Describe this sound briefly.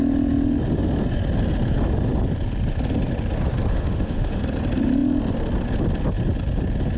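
Dirt bike engine running under light, changing throttle on a narrow trail.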